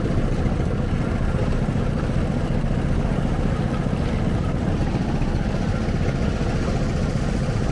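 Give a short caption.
An engine running steadily at idle.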